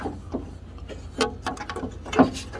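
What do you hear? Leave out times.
Hand work at a pickup's headlight housing.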